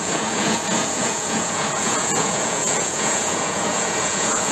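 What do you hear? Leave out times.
Oxy-acetylene torch flame hissing steadily, with no breaks or changes, as it heats an aluminium part to burn off a soot coating and anneal it.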